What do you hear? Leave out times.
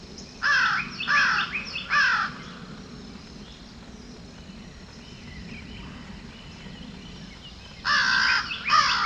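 Crow cawing.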